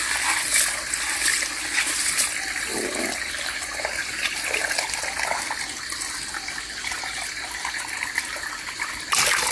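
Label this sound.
water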